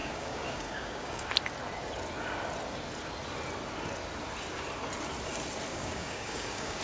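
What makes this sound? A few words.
insects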